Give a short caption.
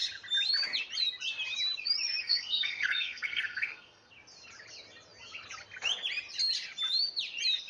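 Several songbirds chirping and singing at once in quick, overlapping warbled phrases.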